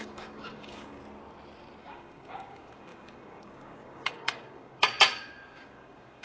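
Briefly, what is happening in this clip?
Hammer striking a steel pipe handrail and its metal fittings: sharp metallic clanks in small groups.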